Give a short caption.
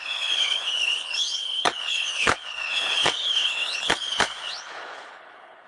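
Black Cat Cat-A-Pult missile cake firing whistling mini-rockets.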